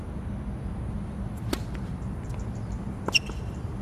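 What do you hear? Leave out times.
Tennis rally on a hard court.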